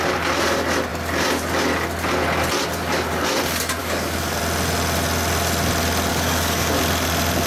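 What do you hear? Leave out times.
Tractor-mounted, PTO-driven Frontier WC1105 wood chipper running steadily on a John Deere 2038R compact tractor's diesel engine, with crackling, splintering bursts as limbs are fed in and chipped.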